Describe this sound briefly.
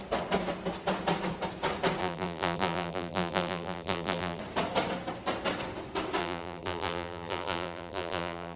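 Darjeeling Himalayan Railway steam locomotive working, with rhythmic exhaust beats.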